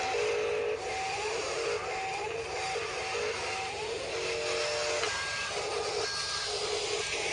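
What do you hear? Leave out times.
Huina 583 radio-controlled wheel loader's electric motors and gearboxes whining in short on-off bursts as it is driven and its bucket worked, some bursts starting with a quick rise in pitch.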